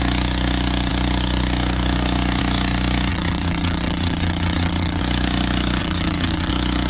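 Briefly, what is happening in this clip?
An engine running steadily at an unchanging speed.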